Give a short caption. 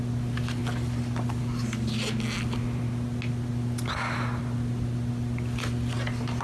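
Pages of a photobook being handled and turned: scattered light rustles and clicks.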